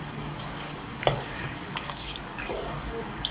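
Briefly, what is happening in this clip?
A black spatula stirring a thick tomato stew with chunks of meat and cow skin in a non-stick pot: wet squelching and sloshing, with a few light clicks of the spatula against the pot.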